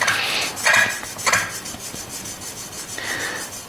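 Steel chisel back sliding on fine abrasive film over a glass plate, wet with honing fluid: a few faint rubbing strokes in the first second and a half, then a fainter one near the end, as the back is flattened and polished behind the cutting edge.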